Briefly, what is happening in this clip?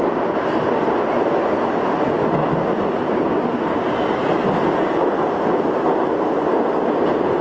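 R62A subway train running at speed through a tunnel, heard from inside the front of the car: a steady, loud rumble of wheels on rail.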